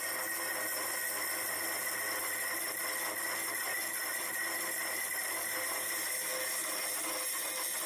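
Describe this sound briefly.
Slitting saw cutting steel on a milling machine, a steady cutting sound with constant high tones from the spinning blade.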